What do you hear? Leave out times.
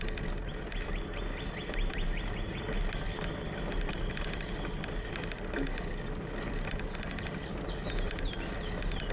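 Bicycle riding along a paved path: steady wind rumble on the camera microphone and rolling tyre noise, with frequent light clicks and rattles throughout.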